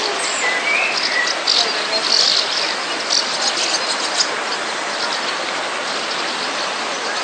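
Outdoor riverside ambience: a steady rushing hiss with a few short, high bird chirps in the first half.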